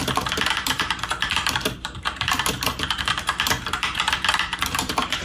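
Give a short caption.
Typing on a Keychron K2 mechanical keyboard with Gateron Brown tactile switches: a fast, continuous clatter of key presses, broken by a few short pauses.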